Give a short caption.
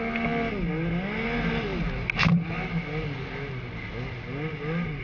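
Yamaha Nytro snowmobile's four-stroke three-cylinder engine revving up and down again and again as the sled is ridden through deep powder, with a few short sharp knocks along the way.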